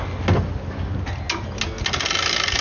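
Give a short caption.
Boat trailer hand winch ratcheting.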